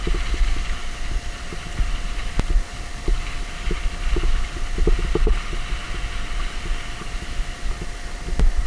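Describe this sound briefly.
Mountain bike rolling over wet gravel and through shallow water, heard from a camera riding on the bike: a steady low rumble of vibration with frequent rattling knocks from the rough ground.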